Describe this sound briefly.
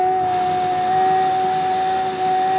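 A loud, steady whistle-like tone held without a break, two pitches sounding together, starting suddenly.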